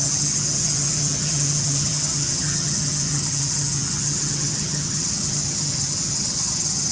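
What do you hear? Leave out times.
Steady outdoor background noise: a constant low rumble with an even high-pitched hiss above it, and no distinct animal calls.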